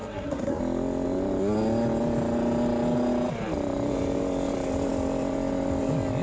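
65cc two-stroke motocross bike engine running hard at high revs under the rider. Its pitch drops sharply about a third of half a second in, climbs again, and drops once more near the middle before holding steady, like throttle chops or gear changes.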